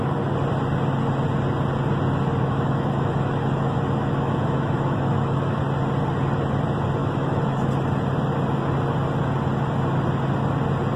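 A steady machine hum, a low constant drone under an even hiss, with no change.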